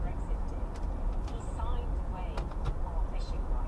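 Steady low rumble of a car's road and engine noise heard from inside the moving car's cabin, with faint short chirping sounds and a few light clicks over it.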